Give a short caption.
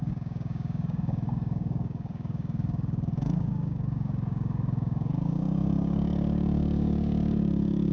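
The single-cylinder four-stroke GY6 150cc engine of a 2007 JonWay scooter, its exhaust made louder with washers, idling steadily.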